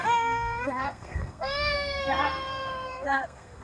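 A high-pitched voice singing two long held notes, the first about a second long and the second about a second and a half, with a short break between.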